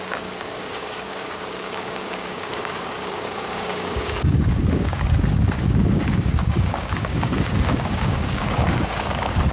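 A car driving along a gravel road toward and past the microphone: a low, uneven rumble from about halfway through, after a quieter stretch of steady faint noise with a low hum.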